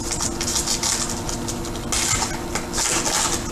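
A plastic trading card pack wrapper crinkling as it is torn open by hand and the cards are slid out, in short crackling rustles, the loudest two about two and three seconds in.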